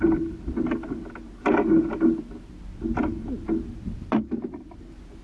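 Penn Slammer spinning reel whirring in short bursts as a fish is fought on the rod, the reel working under load. A rush of wind cuts off sharply right at the start, and there is a single sharp click about four seconds in.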